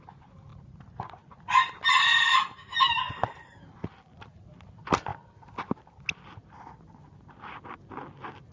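A rooster crows once about one and a half seconds in: a short rise, a long held note, then a shorter falling tail, much louder than anything else. A few sharp clicks and short soft rustles follow.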